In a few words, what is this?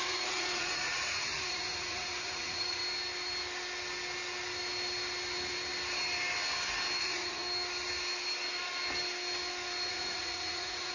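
leaf blower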